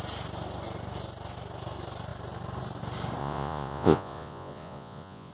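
A motor's steady low rumble, with one sharp knock about four seconds in, after which the rumble falls away.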